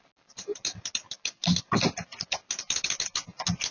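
Computer keyboard being typed on: quick, irregular key clicks that start about half a second in.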